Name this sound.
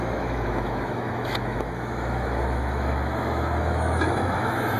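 bus engine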